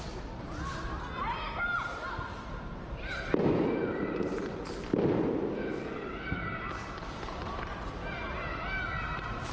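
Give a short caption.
A wooden wushu staff striking and slapping the carpeted competition floor, and a performer's feet stamping and landing, in repeated sharp impacts.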